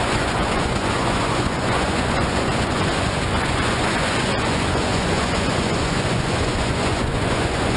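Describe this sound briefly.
Strong wind blowing across the camera microphone, a loud, steady rushing noise.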